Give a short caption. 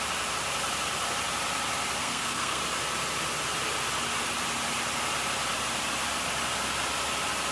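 Mark VII Merchandiser in-bay automatic car wash running through its cycle: a steady rush of water spray with a constant mechanical whine.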